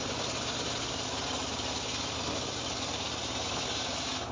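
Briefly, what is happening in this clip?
Homemade engine-driven circular saw bench (gergaji srekel) ripping teak slabs: a steady engine drone under the rasping whine of the blade cutting through the wood.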